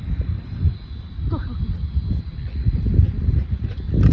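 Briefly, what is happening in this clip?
Wind rumbling on the microphone. Over it come a few short, high-pitched wavering calls.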